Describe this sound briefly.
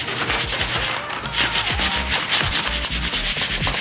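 A hand rubbing and smoothing clear plastic film flat over cardboard: a continuous rub with a fine crackle.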